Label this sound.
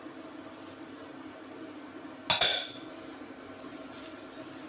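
ceramic bowl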